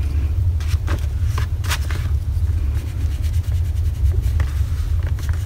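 A small hand tool scratching score marks into soft clay: a few short scratches in the first two seconds, fainter ones later, over a low steady hum.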